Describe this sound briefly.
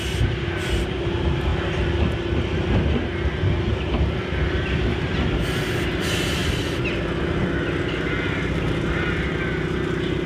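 Manx Electric Railway tramcar No. 7, an 1894 Milnes vestibuled saloon, running slowly along the track with a steady electric hum and wheels rattling and clanking on the rails.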